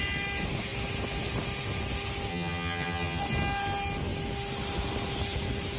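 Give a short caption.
CNC router with a water-cooled spindle carving a relief into an MDF panel: a steady high spindle whine over the rough noise of the bit cutting. Shorter whining tones keep starting and stopping as the machine's axes move.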